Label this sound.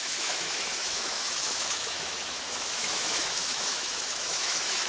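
lake waves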